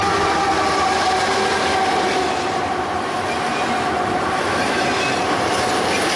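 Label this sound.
freight train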